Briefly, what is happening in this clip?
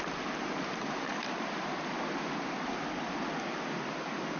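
Shallow river flowing over stones, a steady rush of water.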